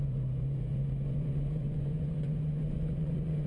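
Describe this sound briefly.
Opel Coupe Turbo's engine pulling hard, heard from inside the cabin.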